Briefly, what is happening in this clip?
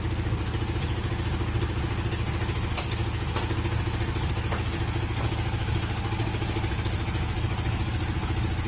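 Stationary diesel engine running steadily, driving a sawmill through a large belt pulley.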